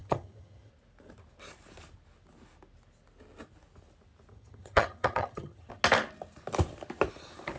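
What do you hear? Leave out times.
Cardboard shipping box being opened by hand.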